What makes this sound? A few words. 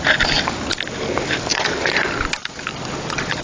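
ambient noise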